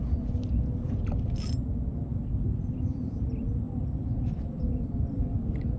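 Steady low rumbling background noise with a faint, even drone underneath and a few light clicks.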